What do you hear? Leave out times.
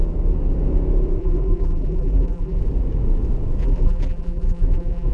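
The 5.6-litre VK56VD V8 of a 2015 Infiniti QX80, heard from inside the cabin, pulling hard through the gears.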